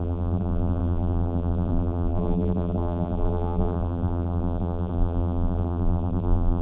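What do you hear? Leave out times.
Steady road and engine noise heard from inside a vehicle in slow highway traffic.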